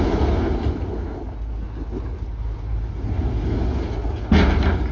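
Diesel engine of heavy earthmoving machinery running with a steady low rumble. A sudden, louder burst of noise comes about four and a half seconds in.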